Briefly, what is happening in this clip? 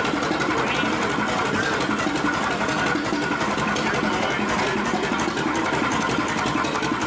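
An old Holt multi-cylinder stationary engine running steadily with a rapid, even beat.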